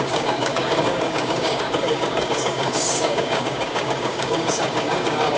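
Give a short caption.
Brother electric sewing machine running steadily, stitching through thick fringed woven blanket fabric.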